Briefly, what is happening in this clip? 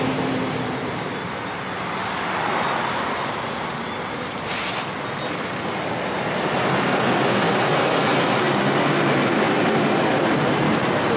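Street traffic noise from buses and cars passing.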